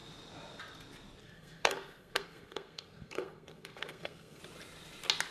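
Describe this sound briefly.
Small hinged plastic case being handled on a hard countertop: a string of sharp clicks and taps.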